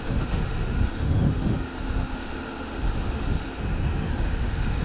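Honda Monkey's single-cylinder four-stroke engine running as the bike cruises along, with wind buffeting the microphone.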